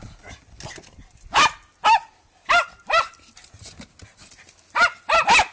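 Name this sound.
dog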